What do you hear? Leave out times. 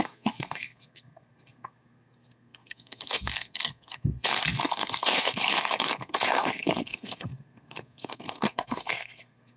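Plastic wrapping on a box of football trading cards being torn open and crinkled.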